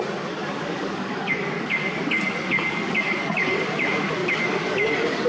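A bird calling a run of about nine short, evenly spaced notes, about two a second, each dropping slightly in pitch, starting about one and a half seconds in, over a faint outdoor background hiss.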